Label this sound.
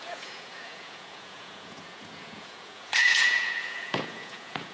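baseball bat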